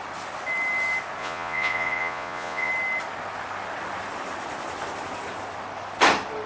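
Inside a Melbourne Metro suburban train: three short high beeps about a second apart, the train's door-closing warning tone, over the steady hum of the carriage, then a single sharp knock near the end.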